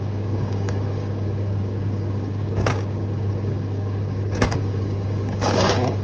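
Plastic packaging of baby plum tomatoes crinkling as it is handled and emptied over a bowl, with a few sharp taps as tomatoes land and a longer crinkle near the end. A steady low hum sits underneath.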